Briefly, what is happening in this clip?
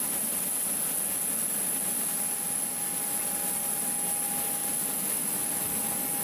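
Jet turbine running steadily on an aircraft parking apron: a high-pitched whine over rushing air.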